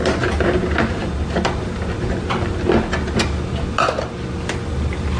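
Light clicks and taps of a plastic spatula and a plastic measuring cup against a glass mixing bowl of macaroni, with one sharper knock a little after three and a half seconds in.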